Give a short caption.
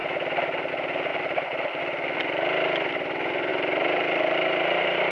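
Suzuki motorcycle engine running under way over a rough stony track, its note rising and falling with the throttle, with occasional knocks as the bike goes over the rocks.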